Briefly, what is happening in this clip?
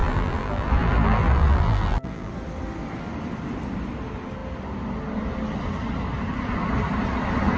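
Street traffic: cars passing on a city road.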